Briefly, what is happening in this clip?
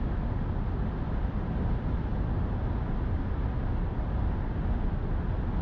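Steady road noise of a car driving at highway speed: a deep, even rumble of tyres on the interstate pavement.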